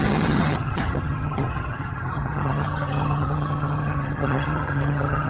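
Vintage snowmobile's two-stroke engine running. Loud riding noise cuts about half a second in to a quieter steady drone with two sharp clicks, then turns loud again at the very end.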